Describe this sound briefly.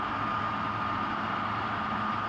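Boeing 777-300ER's twin GE90 jet engines running at low power on the ground: a steady jet rush with an even, high fan whine held on one pitch, slowly growing louder.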